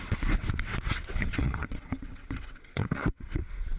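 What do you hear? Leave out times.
Handled action camera: irregular knocks and rubbing on the camera body and microphone, over a low wind rumble.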